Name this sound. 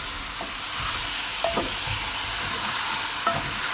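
frying chicken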